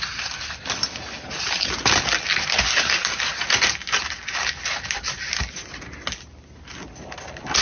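Scissors snipping through a stiff glitter ribbon bow while it is handled, crinkling and rustling in short scattered bursts. A sharp click comes near the end.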